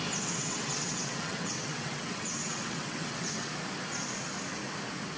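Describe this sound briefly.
Forest ambience.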